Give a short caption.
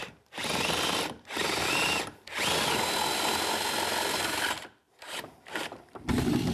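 A swoosh transition effect.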